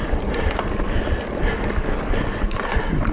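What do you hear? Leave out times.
Mountain bike rolling along a dirt singletrack: steady tyre noise and wind buffeting the microphone, with scattered clicks and rattles from the bike.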